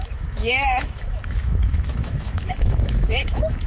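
A person's short, high, wavering cry about a second in, wordless, followed by a few faint voice fragments later on, over a steady low rumble of wind on the microphone.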